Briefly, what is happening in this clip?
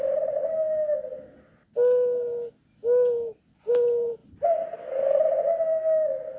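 A pigeon or dove cooing over and over.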